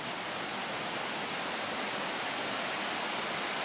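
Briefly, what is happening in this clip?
Waterfall rushing: a steady hiss and roar of water pouring over rock ledges into a pool.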